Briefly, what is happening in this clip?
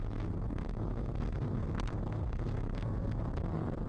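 Car travelling at speed, heard from inside: a steady low engine drone with road and wind noise, broken by many quick buffeting thumps.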